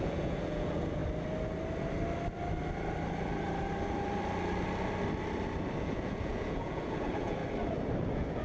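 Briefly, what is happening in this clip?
Go-kart engine under load.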